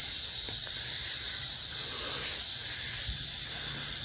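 Steady high-pitched hiss of outdoor background noise, even and without distinct events.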